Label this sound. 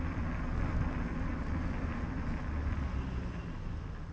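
bicycle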